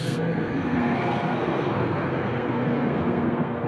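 Transport for Wales diesel multiple unit running past close by along the platform, its engine and wheel-on-rail noise steady and loud, with faint whining tones that come and go.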